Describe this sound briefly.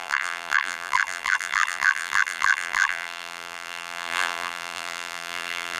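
Wild turkey hen yelping.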